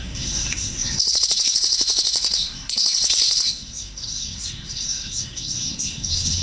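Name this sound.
crested jay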